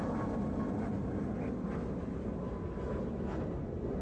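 Boeing 737-8 MAX's CFM LEAP-1B turbofans at climb thrust, a steady low rumble from the jet climbing away after takeoff.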